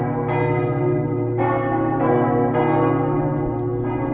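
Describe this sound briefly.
Several church bells ringing together in a continuous, overlapping peal.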